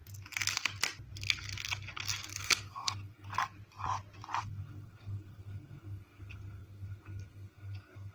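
Crackly handling of a paper sticker for a couple of seconds, then about five short rubbing strokes as the sticker is pressed down onto the notebook page, followed by faint pen scratching on paper.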